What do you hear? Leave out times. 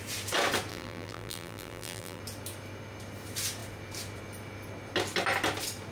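Stainless steel pan gripper clinking against a small steel tadka pan on a gas stove.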